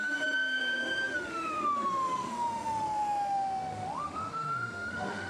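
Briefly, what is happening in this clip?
1999 Pierce Dash fire engine responding with its siren wailing: each cycle rises quickly and falls slowly, over and over.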